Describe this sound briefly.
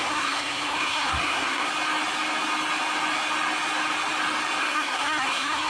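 Handheld electric heat gun running steadily, its fan blowing hot air with a steady hum, while it shrinks a plastic bottle onto a battery pack. A few faint low bumps.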